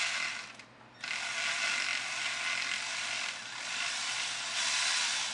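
Ratchet wrench run in two long spells, with a short break about a second in, loosening the transmission pan bolts of a 2012 Chevrolet Silverado 1500 so the pan drops and the fluid drains.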